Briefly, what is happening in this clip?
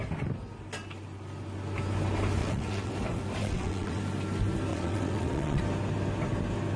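Excavator's diesel engine running steadily, heard from inside the cab.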